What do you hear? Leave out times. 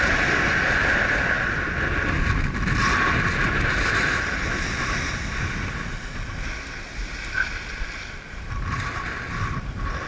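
Water rushing and splashing against a windsurf board as it sails through shallow surf and foam, with wind on the microphone.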